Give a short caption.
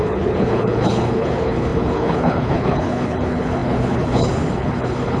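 Running sound inside a JR 201 series electric train's motor car: the thyristor-chopper-controlled traction motors hum steadily over the wheel and rail noise. A few short, faint, high-pitched wheel squeals come through.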